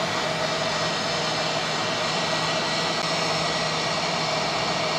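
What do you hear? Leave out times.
Hot air rework station blowing.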